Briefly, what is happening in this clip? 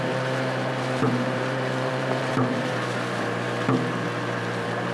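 Motorboat engine running steadily.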